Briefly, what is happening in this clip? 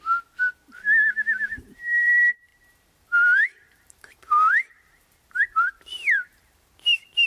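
A woman whistling bird-like calls to the birds.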